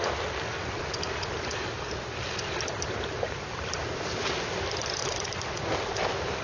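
Sea water washing steadily at the shore, with a few faint clicks scattered through it.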